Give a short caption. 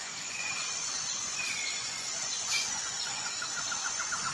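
Birds giving short whistled calls and rapid trills over a steady, high-pitched insect chorus that pulses in an even rhythm.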